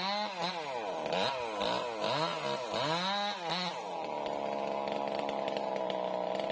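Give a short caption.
Two-stroke chainsaw running at a cut in a sengon tree trunk.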